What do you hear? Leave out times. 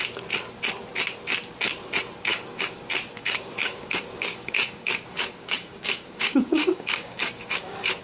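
Hand pepper grinder being twisted over a pot.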